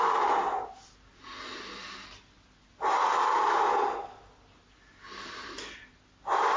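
A man breathing deeply in and out through an open mouth: three long, loud breaths about three seconds apart, with quieter breaths between them.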